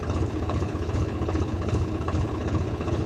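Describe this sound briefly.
Diesel engine of a Swaraj 744 XT tractor running steadily with a fast, even diesel clatter while its hydraulic lift draws the borewell pipe up.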